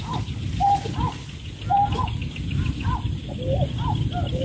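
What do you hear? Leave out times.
Greater painted-snipe calls.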